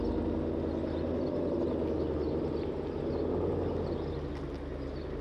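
Chevrolet Camaro ZL1's supercharged V8 rumbling steadily at low speed as the car rolls away from the curb, with no hard revving.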